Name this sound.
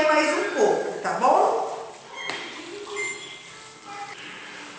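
speech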